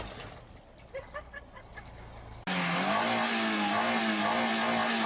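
Fiat Marea Weekend's 16-valve petrol engine being revved hard. The revs fall away at the start to a quiet idle, then about two and a half seconds in the engine is suddenly at high revs again and is held there, steady with a slight waver.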